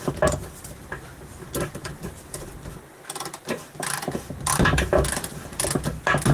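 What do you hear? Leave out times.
Socket ratchet clicking in repeated strokes as a nut is tightened on a spindle through a Suzuki Hayabusa swingarm, drawing a new swingarm bearing into its bore in place of a threaded-bar bearing press. The clicks come in bursts with short pauses between strokes.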